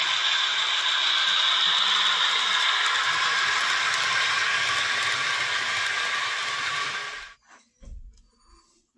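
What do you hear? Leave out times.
HO scale model diesel locomotive running along the track, its motor and gears whirring with a rattle of wheels on rail.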